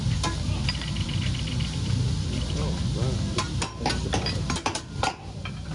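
Shrimp and scallops sizzling on a hibachi steel griddle, with a metal spatula scraping and clinking on the plate; a quick run of sharp clinks comes about three and a half to four and a half seconds in.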